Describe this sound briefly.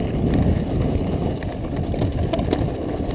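Wind rumbling on the microphone of a handlebar-mounted camera on a mountain bike, mixed with the bike rattling over a rough, rocky trail.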